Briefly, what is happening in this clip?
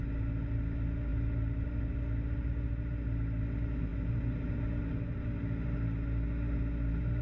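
Sport bike engine heard from onboard.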